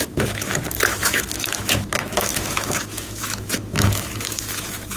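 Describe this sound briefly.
Sticky clicks and crackles of slime and soft clay being handled: clay pressed out of a silicone mould onto wet slime.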